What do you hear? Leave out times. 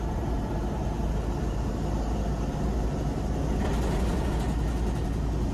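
Scania N230UD double-decker bus heard from inside the lower deck while under way: its diesel engine and drivetrain run with a steady low hum, mixed with road noise.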